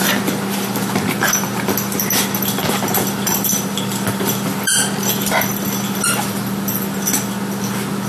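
Two small dogs play-wrestling: faint scuffling and paw clicks on a leather couch, with a sharp, high-pitched yip about five seconds in and a shorter one about a second later.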